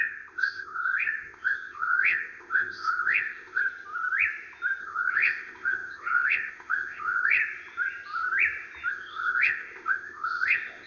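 Eastern whip-poor-will singing its repeated whistled 'whip-poor-will' phrase, about one phrase a second without a break, each ending in a rising upslur.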